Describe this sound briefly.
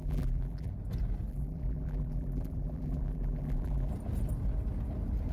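Steady low rumble of tyres and engine heard inside a moving car's cabin.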